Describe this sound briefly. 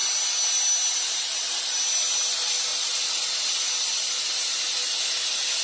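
Angle grinder cutting through a thin steel knife blank, about 1 mm thick.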